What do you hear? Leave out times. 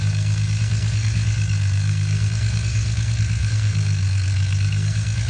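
Turbocharged car engine idling steadily at full operating temperature, heard up close over the open engine bay.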